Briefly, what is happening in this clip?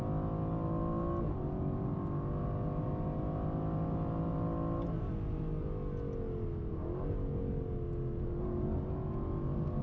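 The 2020 Aston Martin Vantage's AMG-derived 4.0-litre twin-turbo V8 is heard from inside the cabin under full throttle. Its note climbs in pitch and drops suddenly at each of several quick upshifts of the ZF 8-speed automatic.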